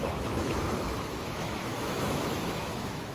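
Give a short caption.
Small sea waves breaking close by and washing up and back over the sand at the water's edge.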